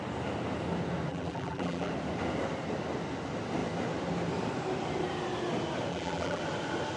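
A train running, a steady rumble and rattle that comes in suddenly, with a faint tone slowly falling in pitch near the end.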